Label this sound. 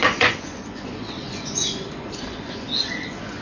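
dishes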